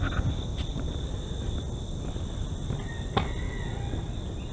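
Steady, high-pitched insect chorus with a low background rumble, broken by a single sharp click about three seconds in.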